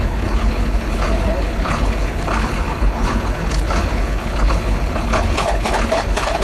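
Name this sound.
engine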